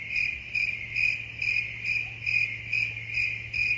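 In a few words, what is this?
insect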